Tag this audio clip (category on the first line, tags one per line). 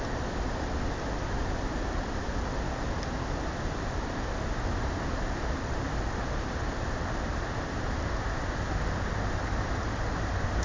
Soundscapes > Nature
alice-holt-forest
field-recording
meadow
natural-soundscape
nature
phenological-recording
raspberry-pi
soundscape